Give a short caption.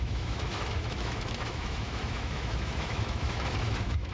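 Heavy rain falling on a car's roof and windshield, heard from inside the cabin, a dense steady patter of drops over the low rumble of the moving car.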